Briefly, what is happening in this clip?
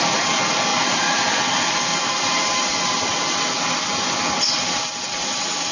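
Oxy-fuel cutting torch on a portable H-beam cutting machine burning through steel: a loud, steady hiss with a few steady tones running through it.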